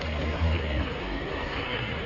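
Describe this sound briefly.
Wind and road noise on a bicycle-mounted camera while riding along a city street, with low buffeting gusts now and then.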